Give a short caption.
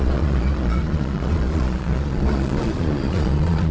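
Toronto Rocket subway train heard from inside the car as it runs through the tunnel.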